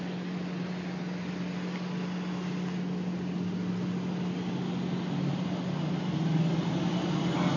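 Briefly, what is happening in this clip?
Steady low drone of amphibious vehicle engines running in the water.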